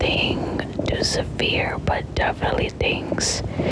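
Close-microphone whispered speech, broken by short, sharp clicks between the words.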